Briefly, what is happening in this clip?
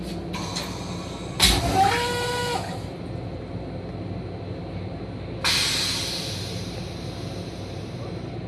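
Plastic seat and lid of a train restroom toilet being handled: repeated clacks and knocks as they are lowered and raised, with a couple of short squeaks and bursts of hiss. A steady low hum from the running railcar lies under it all.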